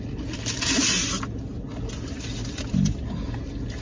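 Close-miked eating and food-packaging handling: a short crinkly rustle about a second in, like foil or a plastic lid being handled, with quieter mouth sounds and a short low sound near three seconds, over a steady low hum.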